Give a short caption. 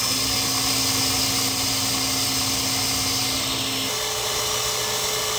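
Miniature Sherline CNC cam grinder running, its small grinding wheel spinning steadily against a camshaft with a high hiss.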